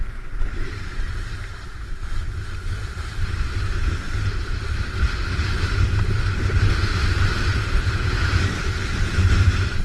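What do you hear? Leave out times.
Wind buffeting the microphone in a steady low rumble, over the rush and splash of water under a kiteboard riding through choppy water.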